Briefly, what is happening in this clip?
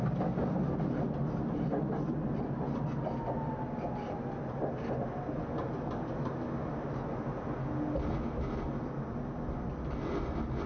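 Tram running along the rails, heard from the driver's cab.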